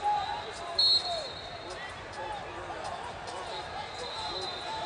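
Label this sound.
shoe squeak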